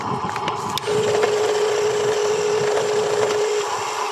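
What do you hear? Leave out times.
Radio-controlled dump truck's electric drive motor and gears whining at a steady pitch, starting and stopping several times as it moves, with light crackles of dry straw and dirt under the wheels.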